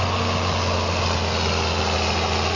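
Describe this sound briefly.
John Deere farm tractor's diesel engine running steadily at low revs close by, as it is hooked up to the pulling sled.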